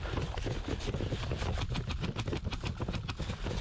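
Low, fluttering wind rumble on a body-worn camera's microphone, with a fast, irregular run of sharp clicks and rattles over it.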